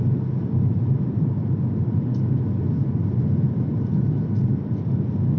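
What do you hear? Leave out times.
Steady cabin noise inside a Boeing 737-800 climbing after takeoff: its CFM56-7B turbofans and the airflow make an even low rumble, with a faint steady whine above it.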